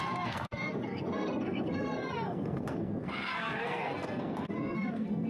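High-pitched girls' voices chanting and shouting, like a softball team's cheers from the dugout, with an abrupt cut about half a second in.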